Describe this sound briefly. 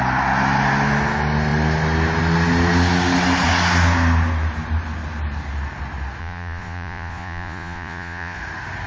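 ČD class 451 electric multiple unit arriving: the running noise of the train on the rails builds steadily.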